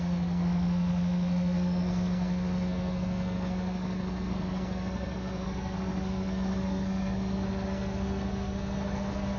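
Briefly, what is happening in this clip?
Hotpoint WM63P washing machine spinning, a steady motor hum that rises slowly in pitch as the drum gathers speed.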